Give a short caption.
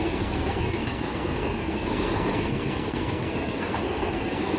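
Empty covered hopper cars of a freight train rolling past, a steady, loud rumble of steel wheels on the rails.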